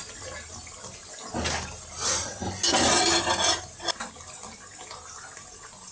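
Water splashing with dishes clinking, loudest in a short burst about two and a half seconds in, then a single sharp clink.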